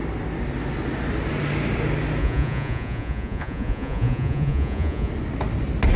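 Camera handling noise and low room tone with a few faint clicks, then one sharp metallic knock about six seconds in as a hand with a key meets the rear hatch of a 1985 VW Kombi near its handle.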